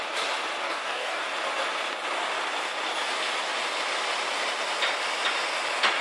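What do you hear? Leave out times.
Truck-mounted knuckle-boom crane working: a steady, loud mechanical running noise of the truck's engine driving the crane hydraulics.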